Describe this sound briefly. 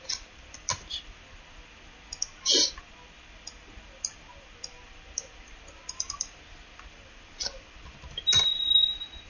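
Computer mouse clicking at irregular intervals, single clicks and quick double clicks, while dimensions are placed in a CAD program.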